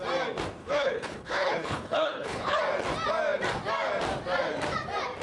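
Crowd of Shia mourners doing matam: voices chanting loudly together over a steady, quick beat of open hands slapping on chests.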